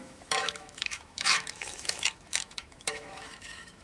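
People slurping ramen noodles and spicy seafood broth in several short, noisy slurps, with a few sharp clicks in between.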